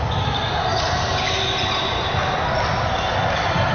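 Volleyball gym ambience in a large echoing hall: balls bouncing on a hard court over a steady mix of voices, with shrill high tones a few times.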